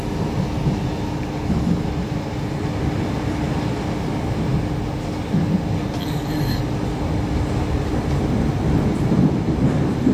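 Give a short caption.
Inside an Irish Rail 8520 class DART electric train under way: steady rumble of the wheels on the track.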